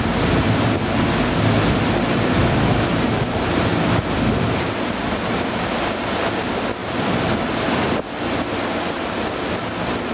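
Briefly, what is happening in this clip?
Wind gusting on the microphone and water washing past a moving harbour tour boat, over the low steady hum of the boat's engine.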